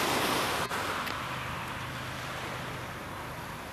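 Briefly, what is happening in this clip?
A car driving past on the road, its tyre and engine noise fading away into a steady background traffic hum.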